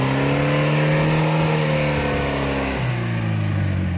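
Off-road 4x4's engine revving hard in very slippery mud, held at high revs for about three seconds, then dropping back to a lower, steady speed.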